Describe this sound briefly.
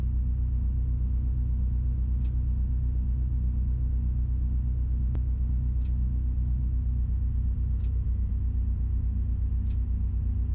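The crane's diesel engine running steadily, heard from inside the operator's cab.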